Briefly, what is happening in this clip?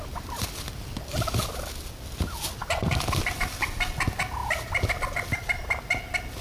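Wild turkey gobblers flogging a jake decoy in dry leaves: scattered thumps and wing slaps with rustling.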